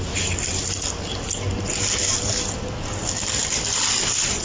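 Crinkling and rustling of a white packaging wrapper being handled and unwrapped, in irregular bursts, loudest about two seconds in and again near the end.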